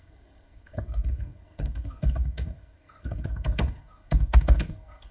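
Typing on a computer keyboard: keystrokes come in four short bursts with pauses between them.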